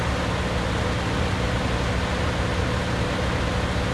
I recorded my air conditioner sound recently. It's one of those thermostat style ones, not the window attachment one. This was recorded right on the vent taking in air as well.
Setup:
Zoom H1 (for stereo sounds)
Rode Videomic NTG (for mono sounds)
ac, air-conditioner, air-conditioning, hum, noise, ventilator